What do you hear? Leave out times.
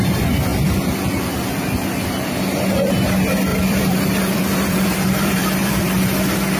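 Diesel engine of a Kobelco hydraulic excavator running close by as the machine swings a loaded bucket.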